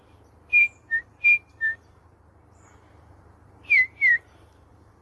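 A person whistling to call birds to the hand: two pairs of short, clear high-low notes about half a second in, then two short falling whistles about three and a half seconds in.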